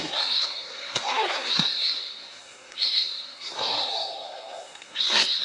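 Rainforest birds calling: short high chirps in repeated bursts, with a lower held whistling note about four seconds in.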